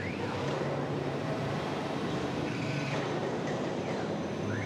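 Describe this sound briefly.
CNC wood router with an HSD spindle running while routing an MDF board, a steady loud machine noise.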